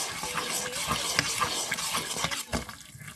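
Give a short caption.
A spoon stirring moist bread-cube stuffing in a stainless steel mixing bowl: repeated soft, wet thuds as the mixture is turned, with the spoon knocking and scraping against the bowl.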